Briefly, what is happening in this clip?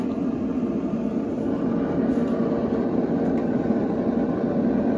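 A steady rumbling noise throughout, with a few light clicks as metal tongs set a chuck roast onto a pellet grill's metal grate.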